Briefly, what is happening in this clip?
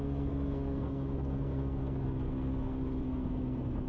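A 125 cc motorcycle engine running at a steady cruising speed.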